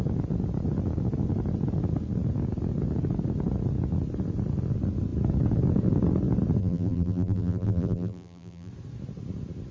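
Space Shuttle Atlantis's solid rocket boosters and main engines during ascent: a low, crackling rumble that drops away sharply about eight and a half seconds in.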